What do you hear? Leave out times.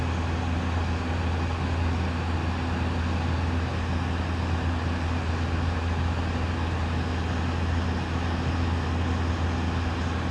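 A steady low hum with a hiss over it.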